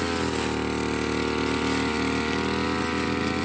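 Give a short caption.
Backpack brush cutter's petrol engine running at high speed while its line head cuts grass and weeds.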